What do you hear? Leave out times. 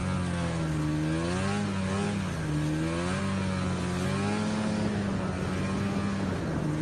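Snowmobile engine idling steadily.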